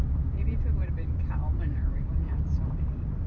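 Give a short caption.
Steady low rumble of a car's engine and tyres, heard from inside while driving slowly.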